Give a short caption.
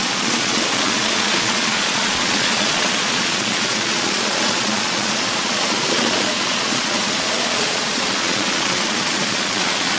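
Minitrix N-gauge model trains running on the track, a steady noise throughout.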